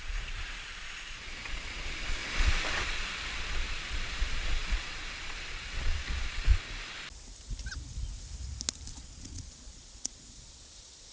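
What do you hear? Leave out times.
Whitewater rushing around a creek kayak as it runs a steep slide, with low thumps from water and wind buffeting the camera.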